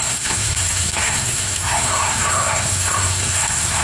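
Potato slices frying in a pan of shallow oil, a steady sizzle with scattered small pops. Short animal calls sound in the background.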